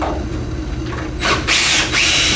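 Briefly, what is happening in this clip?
Cordless drill/driver backing out the 1-inch wood screws that hold a multi-point door lock in place.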